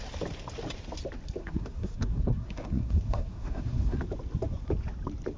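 Wind rumbling on the microphone, with small scattered clicks and knocks.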